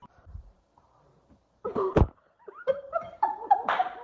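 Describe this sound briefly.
Women laughing.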